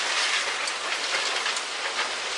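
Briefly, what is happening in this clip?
NPK U31JR hydraulic concrete pulverizer on an excavator crushing reinforced concrete and separating it from the rebar: continuous crunching and clattering of breaking concrete, rubble and steel, with frequent sharp cracks.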